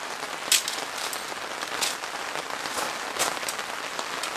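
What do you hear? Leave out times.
Steady rain falling, with scattered sharper drop hits standing out now and then.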